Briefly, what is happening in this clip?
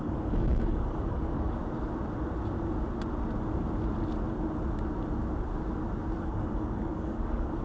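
A car driving, heard from inside the cabin through a dash cam's microphone: a steady low rumble of engine and road noise, with a few faint clicks.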